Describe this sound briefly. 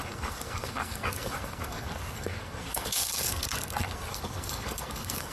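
Golden retrievers panting in the heat while being hand-fed.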